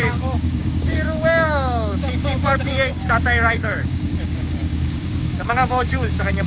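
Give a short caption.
Motorcycle engines idling steadily.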